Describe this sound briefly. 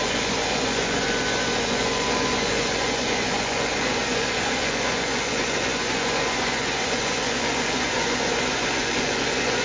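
Large band saw ripping lengthwise through a huge mahogany log: a steady, loud sawing noise with the machine's hum underneath.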